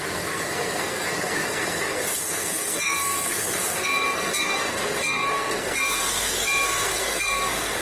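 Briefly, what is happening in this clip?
San Diego Coaster F40PHM-2C diesel locomotive running loudly and steadily close by as it stands at the station platform.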